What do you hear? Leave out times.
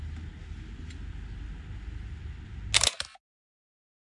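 Steady low rumble of wind and rolling noise on a moving camera's microphone, with faint scattered ticks.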